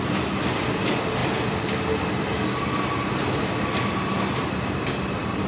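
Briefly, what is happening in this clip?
New York City subway train of R142-series cars moving along the express track in an underground station, its steel wheels squealing on the rails over a steady rolling clatter. Several squeal tones come and go throughout.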